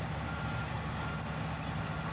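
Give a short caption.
John Deere 450CLC hydraulic excavator's 12.5-litre PowerTech diesel running steadily while the boom and arm are worked.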